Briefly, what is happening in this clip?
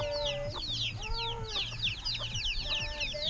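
Free-ranging chickens: roosters crowing and hens clucking.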